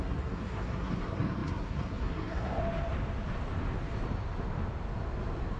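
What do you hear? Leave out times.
Wind buffeting a GoPro 10's microphone on a moving bike: a loud, unbroken low rumble that the camera's wind noise suppression does not remove.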